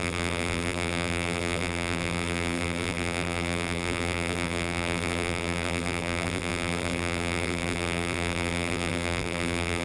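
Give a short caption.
Helicopter in flight: a steady, unbroken rushing noise of engine, rotor and air.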